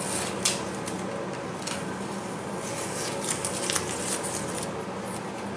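Masking tape being picked and peeled off a painted plastic model part by fingertips: faint scratchy ticks and small rustles, with a quick cluster of little clicks a little past halfway.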